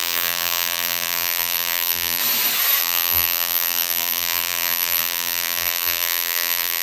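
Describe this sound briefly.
Shark FlexStyle hot air styler running as a hair dryer: a steady rush of air with a faint high motor whine.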